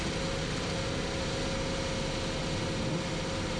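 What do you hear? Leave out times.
Racing Jaguar XJS V12 engine running hard on track at speed.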